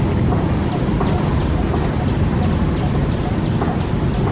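Steady outdoor background: a constant low rumble with a faint high insect drone, and a few faint chirps scattered through it.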